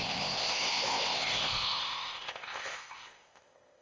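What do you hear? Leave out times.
Corded variable-speed electric polisher with a wool buffing pad running steadily as it buffs compound into oxidised fibreglass gel coat.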